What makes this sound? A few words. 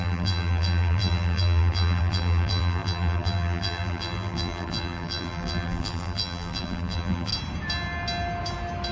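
crossing bell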